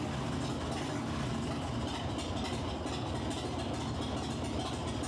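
Harley-Davidson Dyna's air-cooled V-twin engine idling steadily, warmed up to working temperature.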